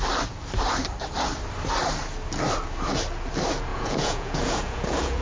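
A rubber pet hair brush scraping across cloth seat upholstery in quick repeated strokes, about two or three a second, lifting embedded pet hair out of the fabric.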